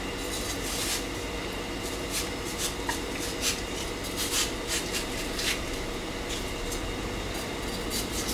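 Knife cutting through watermelon flesh and rind, a faint series of short, crisp cuts spaced irregularly over a low steady background hum.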